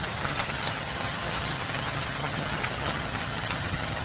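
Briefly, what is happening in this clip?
Steady hiss of light rain falling on a wet gravel road, with a 4x4 turbo pickup truck's engine running low and steady underneath.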